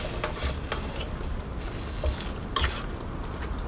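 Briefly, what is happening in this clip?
Titanium spork stirring beans and bacon in a metal cookpot: irregular light clicks and scrapes of metal on metal, over a faint steady hiss.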